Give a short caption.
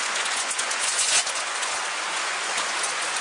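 Rain falling on a flysheet tarp overhead, a steady hiss of many small drops. Plastic wrapper crinkles a few times as a packet of crackers is opened.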